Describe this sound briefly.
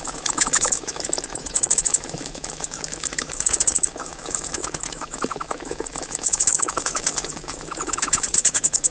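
Bats chattering.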